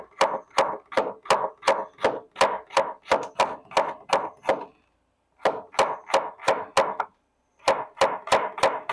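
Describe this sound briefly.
Cleaver chopping shallots on a wooden cutting board.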